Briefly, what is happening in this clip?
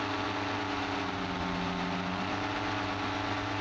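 Paramotor engine running steadily in flight.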